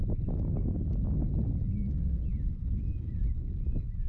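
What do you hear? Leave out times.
Loud wind buffeting the microphone of a camera carried on a moving bicycle, a dense low rumble with the rush of riding along the road.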